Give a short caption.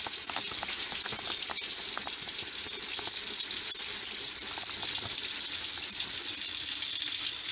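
Water running steadily from an open tap fed by an electric tankless water heater, with the heater switched on and heating the flow.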